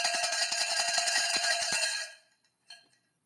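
A cowbell rung rapidly and continuously, with loud clanging strokes, stopping abruptly about two seconds in. A few faint knocks follow.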